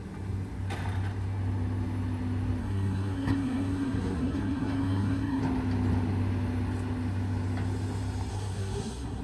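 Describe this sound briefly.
Diesel engine of a Komatsu PC200 hydraulic excavator running steadily.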